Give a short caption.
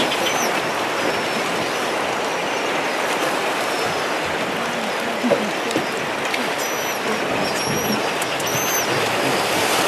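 Sea surf washing against a rocky islet: a steady rush of breaking waves.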